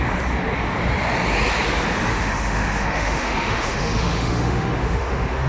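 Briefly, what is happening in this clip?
Busy city road traffic.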